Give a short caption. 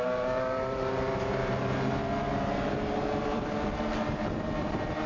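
Pro3 race car's BMW E30 straight-six engine heard from inside the cockpit, running hard at high revs over road and wind noise.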